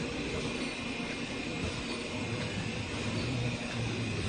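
Steady din of factory machinery running in a large hall: a continuous hiss with a faint high tone over a low hum. It comes in abruptly just after the start.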